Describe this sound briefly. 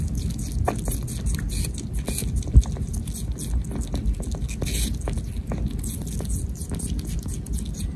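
Sugar gliders biting and chewing a piece of fruit.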